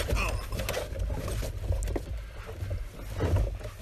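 Canoe being boarded and pushed off from a riverbank: a low rumble with a few knocks as the hull shifts and the paddler settles in.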